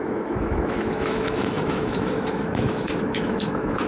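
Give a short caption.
Close-up crunching of a crisp Milk Bikis biscuit topped with condensed milk as it is bitten and chewed.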